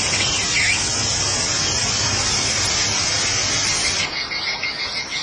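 Insects chirping in a steady high-pitched drone; about three and a half seconds in, a rhythmic pulsing call joins in and carries on.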